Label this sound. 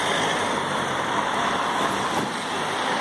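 gull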